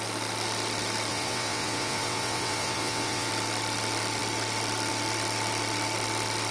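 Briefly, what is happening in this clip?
Film projector running: a steady motor hum with a thin whining tone and hiss over it, unchanging throughout.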